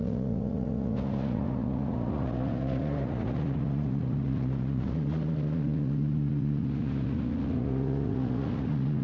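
Yamaha MT-07's 689 cc parallel-twin engine running under way as the motorcycle is ridden along a road, a steady engine note that shifts a little in pitch a few times.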